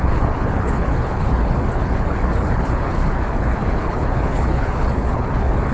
Austin, Lady Bird Lake Trail, Bats
USA, Austin, Texas, Bats, Binaural
TX, USA